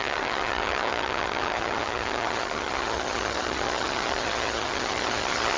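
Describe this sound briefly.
Steady rushing hiss of wind on the microphone, with a steady low rumble underneath.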